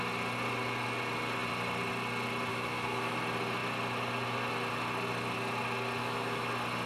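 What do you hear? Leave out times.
Grizzly vertical milling machine running steadily, its spindle turning a high-speed-steel end mill that is being fed into the side of an aluminium dirt-bike piston to start a slot. It is an even motor and spindle whine with no change in pitch.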